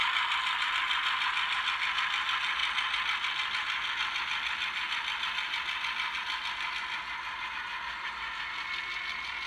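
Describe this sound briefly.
Model train of a diesel locomotive and carriages running along the track: a steady whirring that fades slowly as the train moves off.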